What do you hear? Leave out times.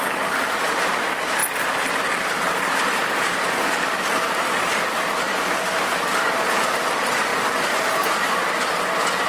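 Steady din of diesel locomotives and passenger trains standing under a covered station trainshed, with faint steady hums running through it.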